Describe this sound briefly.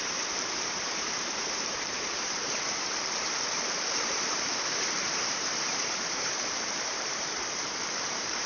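Turbulent white water rushing over concrete sills and blocks in a walled concrete channel, a loud, steady rushing with no let-up.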